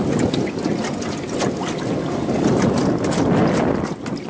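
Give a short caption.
Wind buffeting the microphone on a small aluminum boat, with water slapping against the hull in many short clicks and splashes.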